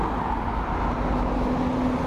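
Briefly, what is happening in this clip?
Steady road traffic: cars and vans driving through a signalled junction and idling, with a continuous low engine rumble.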